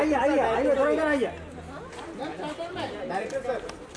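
Several voices talking and calling out over one another, louder in the first second and a half, then quieter.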